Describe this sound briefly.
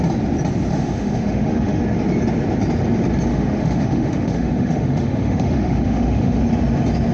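GO Transit bilevel commuter train passing at close range, its wheels clattering over the rail joints and switches.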